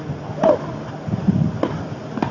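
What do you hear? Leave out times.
Tennis balls struck by rackets in a practice rally.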